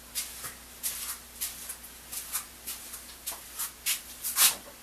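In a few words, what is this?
clicks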